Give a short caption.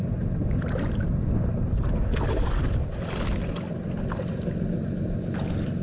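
Boat under way on a river: a steady low rumble of motor and water.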